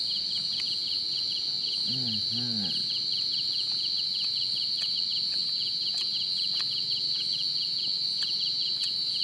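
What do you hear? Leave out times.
Night insects such as crickets chirping on and on: one unbroken high trill.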